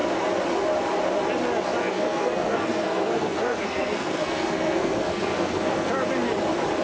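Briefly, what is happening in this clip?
Water turbine machinery running with a steady hum, with several voices murmuring over it.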